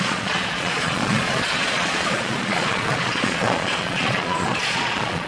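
Ice hockey play on a rink: skate blades scraping the ice and sticks knocking as players jostle in front of the net, a steady hiss of play with occasional knocks.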